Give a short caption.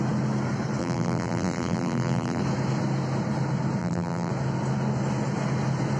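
Steady engine and road drone inside a long-distance coach travelling at highway speed.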